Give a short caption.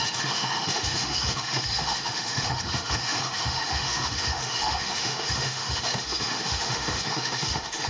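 Experimental noise performance: a loud, continuous droning and rattling wall of sound with a rapid throbbing underneath.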